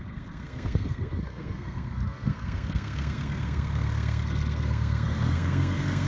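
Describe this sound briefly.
A light aircraft's piston engine and propeller running at low taxi power.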